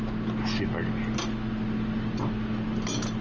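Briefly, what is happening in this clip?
Scattered clicks and clinks of pliers gripping and bending a quarter-inch brass tube, a few at a time with long gaps between, over a steady low hum.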